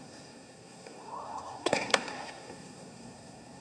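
Hushed tennis-arena crowd between points. A faint voice from the stands is heard about a second in, then two sharp knocks close together just before the middle.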